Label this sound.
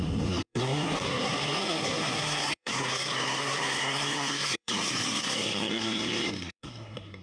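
truck engine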